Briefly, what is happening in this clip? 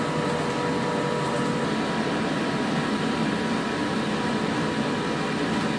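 Steady machine drone: an even hiss with a constant hum running through it. There is no hammering.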